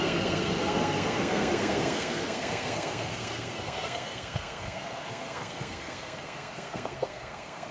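London Overground electric multiple unit running away along the track, its rumble and wheel-on-rail noise fading steadily as it recedes, with a few short clicks from the wheels near the end.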